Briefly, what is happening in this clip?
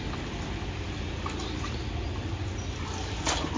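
Water splashing and sloshing in a plastic tub as plastic toy trucks are dunked and scrubbed in it.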